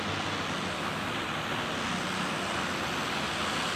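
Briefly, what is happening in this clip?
Semi-truck diesel engines working hard pulling a sled.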